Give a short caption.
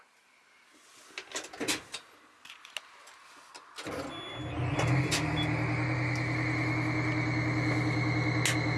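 A few switch clicks.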